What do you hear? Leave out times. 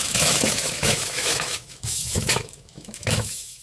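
Clear plastic packaging of a collectible figure being handled and torn open, crinkling and rustling in irregular bursts.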